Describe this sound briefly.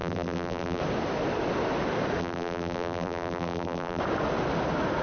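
Winooski River in flood pouring over the full width of the Essex No. 19 Dam spillway and churning below it.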